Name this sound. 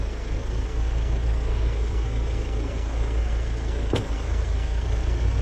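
car engine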